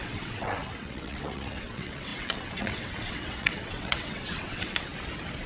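Background noise of a large hall: a steady low rumble and hiss, with a few small scattered clicks in the middle.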